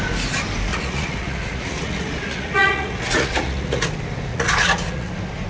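A steady low rumble, with one short horn toot about two and a half seconds in, followed by a few sharp knocks.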